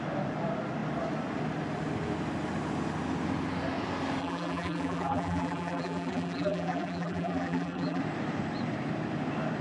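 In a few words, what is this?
fire engine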